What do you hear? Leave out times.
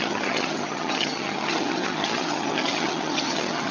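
Footsteps on a dirt path over a steady outdoor background noise.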